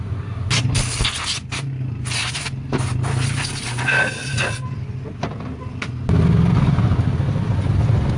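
Compressed air from a blow gun hissing in short on-and-off bursts, blowing the parts clean, over a steady low hum. About six seconds in, a louder low rumble starts and keeps going.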